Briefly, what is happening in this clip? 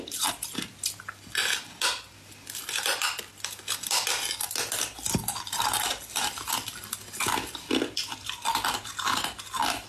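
Hard ice being bitten and chewed: a steady run of sharp cracks and crunches as pieces snap off a thin slab of ice and break up between the teeth.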